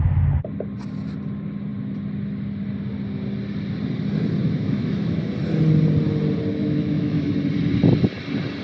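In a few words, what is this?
vehicle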